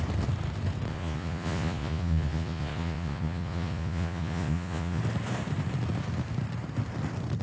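Black Cat "SHHH!!!" firework cake firing: a continuous dense crackling and fizzing of sparks, with many small pops and a low rumble underneath.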